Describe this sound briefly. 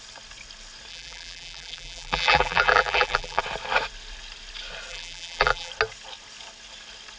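Water slapping and splashing against a sailing kayak.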